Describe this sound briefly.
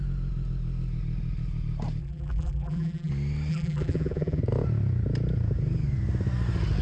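Honda CRF250L single-cylinder trail bike engine idling.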